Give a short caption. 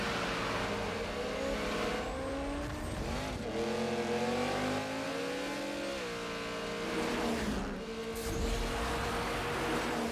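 Car engines revving again and again, their pitch rising and falling.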